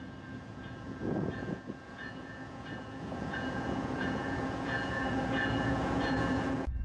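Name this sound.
freight train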